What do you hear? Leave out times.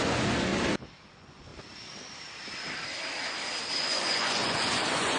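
F/A-18 Super Hornet jet engines on a carrier deck.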